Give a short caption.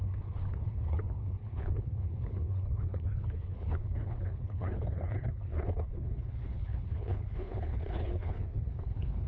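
Strong wind buffeting the microphone of a boom-mounted action camera, over rushing water and slaps of spray as a windsurf board speeds across choppy sea.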